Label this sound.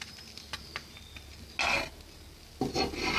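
spatula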